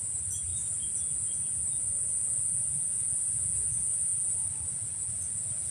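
Insects trilling steadily in one unbroken high-pitched note, with a low rumble underneath.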